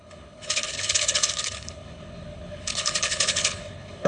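Folded paper slips shaken in a glass jar, in two bursts of rapid rattling, each about a second long.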